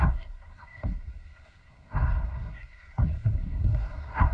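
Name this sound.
waves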